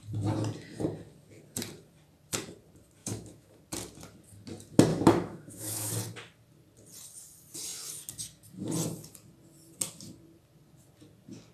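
Telescoping aluminium legs of a Tripod 3110 being pulled out on a table, with scattered clicks and knocks and short sliding rasps as the tube sections and their plastic clamps are handled. The loudest knock comes about five seconds in, and a brief high squeak sounds near the end.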